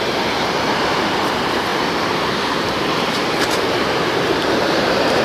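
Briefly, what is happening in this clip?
Steady rushing roar of a tall waterfall falling into the gorge, an even noise that neither rises nor falls.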